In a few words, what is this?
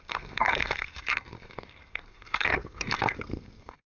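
water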